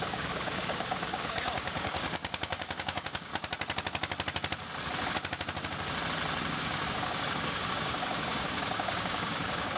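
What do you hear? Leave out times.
Vintage single-cylinder stationary engines running, their exhausts making a fast, even popping beat.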